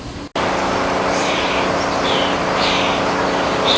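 Steady rush of floodwater with a low, steady hum underneath, starting abruptly about half a second in, with a few short bird chirps over it.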